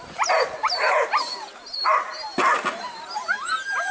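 A dog barking repeatedly while running an agility course: four loud barks in the first three seconds, then softer, higher yelps.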